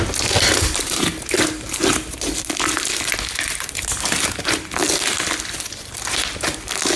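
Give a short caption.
Hands kneading and squeezing a large lump of glossy slime mixed with small beads: dense, irregular crackling and popping, with a tearing sound as the slime is pulled apart.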